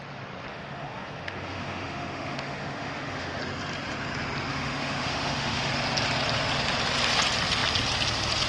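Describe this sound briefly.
Ford Expedition SUV driving slowly up and past on the pavement, engine running and tyres rolling.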